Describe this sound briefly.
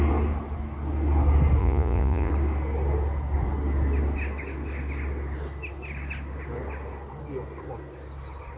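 A golf driver striking a ball off the tee.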